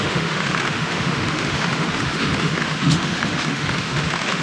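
Steady rain falling, with scattered individual drops ticking and one slightly louder drop about three seconds in.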